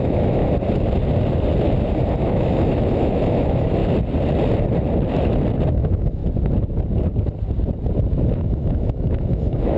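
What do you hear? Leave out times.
Steady wind noise from airflow over the microphone of a camera on a paraglider in flight: a loud, low rush with no engine tone, its hissy upper part dropping away briefly a few times.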